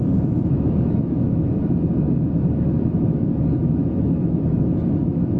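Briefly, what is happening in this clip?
Boeing 737-700 cabin noise during the climb after takeoff: a steady rumble of airflow and its CFM56-7B engines.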